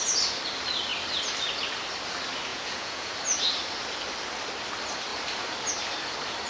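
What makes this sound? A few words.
bird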